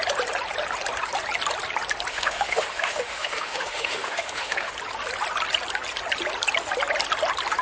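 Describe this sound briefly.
Aquarium aeration bubbling: a column of air bubbles rising from an airline and breaking at the water surface, a steady trickling made of many tiny pops.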